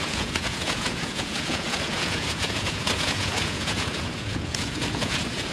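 Plastic bag crinkling and rustling steadily as it is shaken to coat tailor fillets in flour and chili flakes.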